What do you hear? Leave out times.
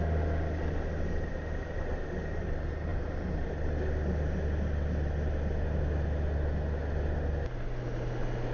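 Honda GL1800 Gold Wing's flat-six engine under way with wind rushing past.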